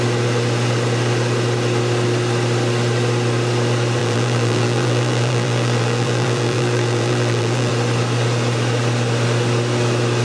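Loud, steady cabin drone of an EADS CASA C-295W's Pratt & Whitney PW127G turboprop engines and propellers at climb power after takeoff. It is a deep, even hum with a few steady higher tones over a rushing noise, and it does not change.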